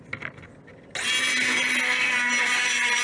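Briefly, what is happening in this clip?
Circular saw making two test cuts through a thin cabinet-skin panel.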